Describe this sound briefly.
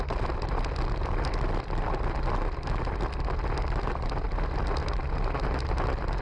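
Bicycle rattling and clattering hard over cobblestones, a dense stream of knocks from the bike and its camera mount, with wind rumbling on the microphone.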